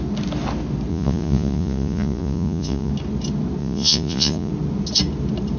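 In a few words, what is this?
metal bracket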